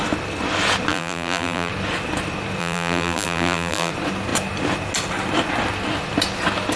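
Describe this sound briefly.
Metal spoon scraping and scooping frost and ice from a freezer compartment's iced-up walls: irregular sharp crunching scrapes, a few of them much louder than the rest.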